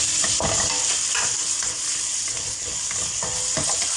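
Diced raw chicken sizzling in hot oil with sautéed onion and garlic in a granite-coated nonstick pan, stirred with a wooden spatula that knocks and scrapes against the pan several times, loudest about half a second in.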